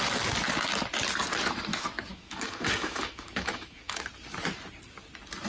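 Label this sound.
plastic bag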